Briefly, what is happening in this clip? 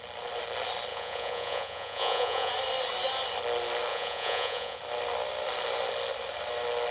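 Channel ident sound under an opening logo.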